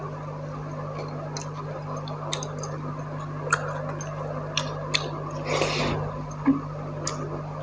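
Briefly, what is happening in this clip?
A person eating by hand, chewing crisp fried dried fish and watered rice, with frequent small mouth and finger clicks.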